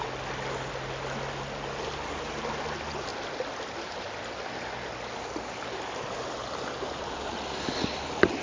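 Shallow river water running steadily over rocks in a riffle. A single sharp click sounds near the end.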